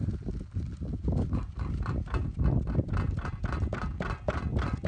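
A plastic bag crinkling as its dried shrimp is shaken out into a wooden mortar, over a steady run of dull knocks about three a second. The sound stops abruptly near the end.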